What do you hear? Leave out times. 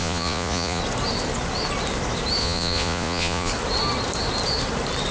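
Looped stock nature-ambience track: small birds chirping over and over in high, short calls above a faint steady hiss, with an occasional click.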